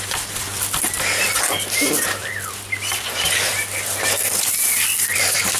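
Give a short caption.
A small dog vocalising as it attacks a push broom, over repeated scrapes and knocks of the broom head on stone paving.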